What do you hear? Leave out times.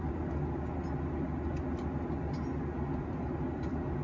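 Steady, low drone of a Boeing 737-800 in flight, its CFM56 engines and rushing air, heard inside the passenger cabin.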